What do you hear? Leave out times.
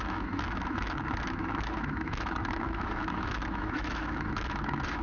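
Jet ski running at speed, its engine and jet pump a steady rumble under loud rushing and splashing water from the churning wake, with frequent short slaps of spray.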